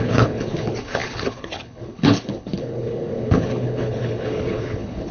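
Hands unwrapping and unfolding a yoga towel: packaging and cloth rustling, with a few sharp clicks and taps, the loudest about two seconds in. A faint steady hum runs underneath.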